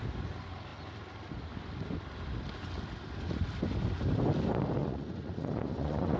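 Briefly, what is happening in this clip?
Motorcycle engine running as the bike rides along, with wind buffeting the microphone.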